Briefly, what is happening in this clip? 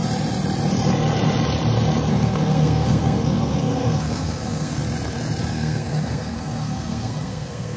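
A pressure washer running steadily while a hammerhead surface cleaner is pushed over wet concrete. A constant hiss of high-pressure water sits over a steady engine hum.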